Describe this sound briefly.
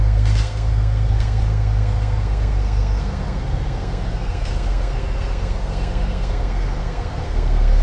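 Ride noise on the upper deck of an Alexander Dennis Enviro500 double-decker bus under way: a deep engine and drivetrain drone that rises and falls in pitch, with scattered clicks and rattles.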